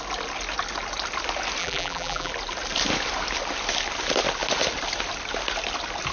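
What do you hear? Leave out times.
Small half-frozen forest stream trickling steadily where it spills past a fallen log.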